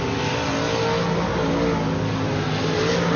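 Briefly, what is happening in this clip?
A pack of dirt-track modified race cars running hard around the oval, several V8 engines overlapping, their pitches rising and falling as the cars work through the turns.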